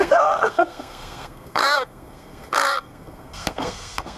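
A baby crow calling with repeated harsh caws, three or four in the first three seconds, then a few sharp clicks or knocks near the end.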